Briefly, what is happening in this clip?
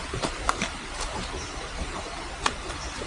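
Scattered footsteps and trekking-pole clicks on a leaf-covered forest trail, a few sharp taps at irregular intervals over a steady background hiss.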